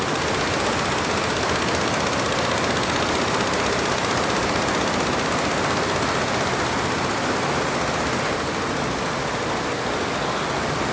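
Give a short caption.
Lejia multi-head computerized embroidery machines running, many heads stitching at once, giving a steady, even mechanical din.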